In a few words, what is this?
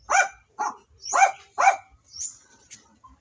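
dog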